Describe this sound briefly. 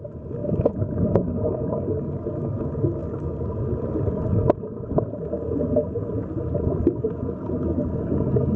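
Muffled underwater rumble and gurgling of water and air bubbles from the sea-walker helmets' air supply, heard underwater.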